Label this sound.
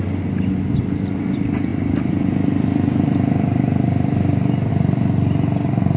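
combine harvester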